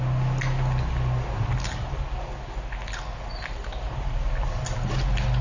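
Close-miked chewing and wet mouth sounds of someone eating rice and rendang, with short smacks and clicks here and there, over a steady low hum.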